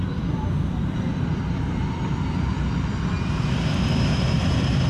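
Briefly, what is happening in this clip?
A motor engine running steadily, with a few steady whining tones over its drone.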